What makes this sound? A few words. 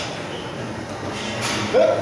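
human voice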